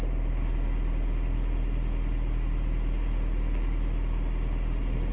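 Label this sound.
car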